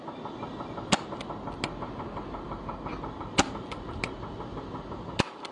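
Gas-powered gel blaster revolver, a Webley Mark VI replica, firing three shots about two seconds apart, each a sharp pop, with lighter clicks between them. A steady engine-like drone with a fast beat runs underneath.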